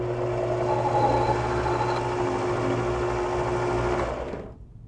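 Mini lathe motor and gear train running with the chuck spinning an aluminium tube. It starts up, runs steadily with a whine, and is switched off about four and a half seconds in.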